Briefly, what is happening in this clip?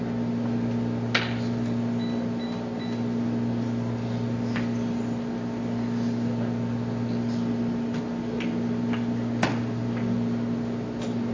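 Steady low mechanical room hum.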